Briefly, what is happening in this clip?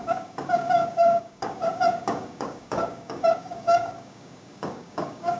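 Marker pen squeaking on a whiteboard as words are written: a string of short squeals of the same pitch, each stroke starting with a light tap.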